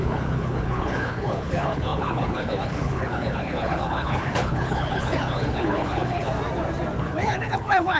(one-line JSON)
{"title": "Ln., Minxiang St., Zhonghe Dist., New Taipei City - In the Evening market", "date": "2012-01-21 18:05:00", "description": "In the Evening market\nZoom H4n", "latitude": "24.99", "longitude": "121.52", "altitude": "9", "timezone": "Asia/Taipei"}